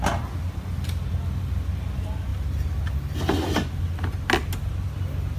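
A few clinks and knocks of metal cookware and utensils being handled: a metal pot lid set down and utensils picked up, with the sharpest clicks about four and a half seconds in, over a steady low rumble.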